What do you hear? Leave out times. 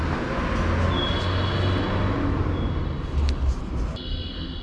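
Open-air train platform ambience: a steady low rumble of distant traffic and background noise.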